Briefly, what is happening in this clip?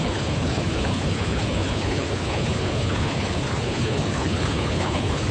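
A waterfall and the rocky stream below it rushing: a loud, steady, unbroken noise.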